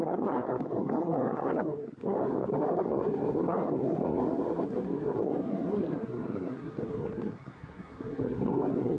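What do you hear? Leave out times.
Wind buffeting a handheld microphone outdoors, coming in uneven gusts.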